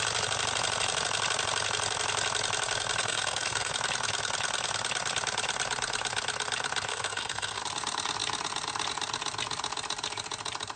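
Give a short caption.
Ernst Plank model 681/1 water-cooled toy hot air engine running and driving a toy hammer mill by a string belt.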